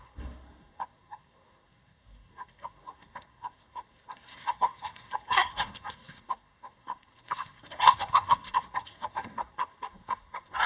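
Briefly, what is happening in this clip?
Chickens clucking and squawking in alarm as they are grabbed from their coop.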